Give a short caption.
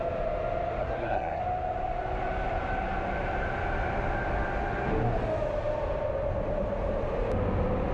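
Lamborghini Aventador SV Roadster's naturally aspirated V12 running through an aftermarket Brilliant exhaust under hard acceleration. Its pitch climbs in long pulls and drops back at each gear change, several times over.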